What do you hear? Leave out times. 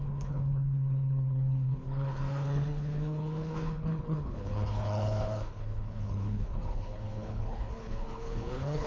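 Hyundai HB20's 1.0 three-cylinder engine, heard from inside the cabin through an opened exhaust cutout, accelerating through the gears. The note climbs and drops back at each shift, several times over, and ends in a deep, loud, steady drone.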